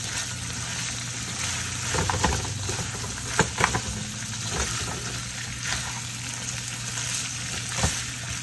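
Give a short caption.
Ackee and saltfish frying in oil with a steady sizzle, stirred with a spoon that scrapes and knocks against the pan now and then.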